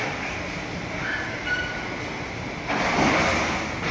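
Steady metallic machinery noise from cargo handling aboard a container ship, with brief high squeals of metal on metal. A louder grinding surge comes in about three seconds in.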